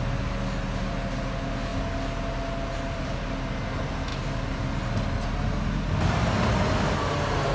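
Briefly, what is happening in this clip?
Iveco Acco side-loading garbage truck's Cursor 9 diesel engine running.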